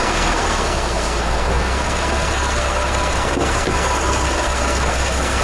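Car engine idling at the curb, a steady low hum, with a few short clicks about three and a half to four seconds in and again near the end.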